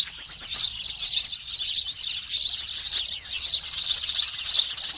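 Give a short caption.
Bird-lure recording of small songbirds twittering: a dense, unbroken stream of rapid, high chirps.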